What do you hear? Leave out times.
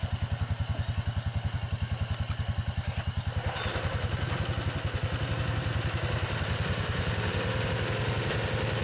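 Small engine of an ATV and trailer-mounted crane rig running steadily.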